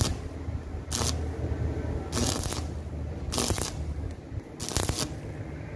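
Electric arc welder tack-welding a stainless steel pipe handle onto a barbecue grill frame: about five short crackling bursts of the arc, each under half a second, coming a little over a second apart.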